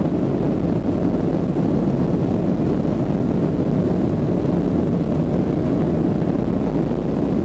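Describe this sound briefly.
Boeing 737-800 cabin noise while taxiing: the CFM56-7B engines running at taxi power, heard from inside the cabin over the wing as a steady low drone with no change in level.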